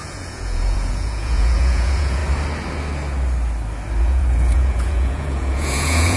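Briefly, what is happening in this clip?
Volvo L220F wheel loader.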